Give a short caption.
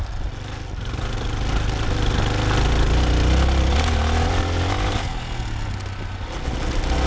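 Dirt bike engine under way, revving up as it climbs through the gears, easing off, and climbing again several times, over a heavy low rumble.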